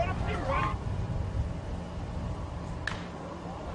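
A bat striking a pitched baseball: one sharp crack about three seconds in, over a steady low rumble of outdoor background noise.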